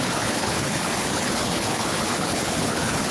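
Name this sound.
stream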